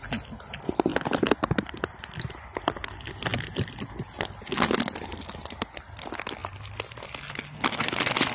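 Crinkling and rustling of a bag of peanuts as goats nose at it, with crunching as the goats chew peanuts; a steady run of irregular crackles, busiest near the middle and near the end.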